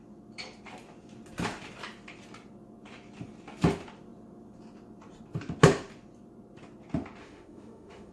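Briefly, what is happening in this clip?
Garden lopper blades biting through hard chaga mushroom chunks in an aluminium foil tray.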